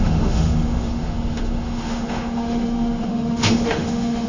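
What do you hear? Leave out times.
Van Hool AG300T trolleybus heard from inside the cabin while driving on its auxiliary diesel engine: a steady engine hum over road rumble, with a few sharp knocks and rattles.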